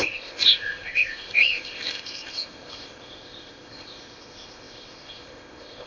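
A small bird chirping a few short calls in the first two seconds, after a sharp click right at the start; then only a faint steady hiss.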